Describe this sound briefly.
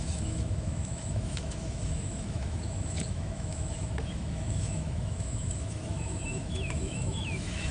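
Scattered light taps and clicks of thin wooden sticks being handled and tied together by hand, over a steady high-pitched pulsing tone and a low hum.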